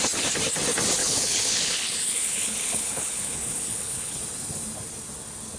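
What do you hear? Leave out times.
Ffestiniog Railway narrow-gauge steam locomotive and train passing close by, wheels clicking over the rail joints amid a loud steam hiss.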